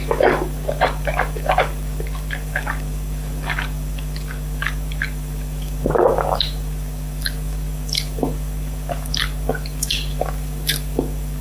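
Mouth sounds of a man tasting whisky: a sip at the start, then scattered wet smacks and tongue clicks as he works the spirit around his mouth, with a longer, louder mouth sound about six seconds in. A faint steady electrical hum runs underneath.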